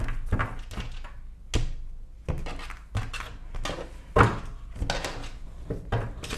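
A deck of tarot cards being shuffled by hand, with a run of soft riffling rustles and the deck knocked against a tabletop several times. The loudest knock comes a little past halfway.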